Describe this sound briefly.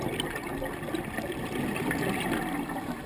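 Scuba diver breathing through a regulator underwater.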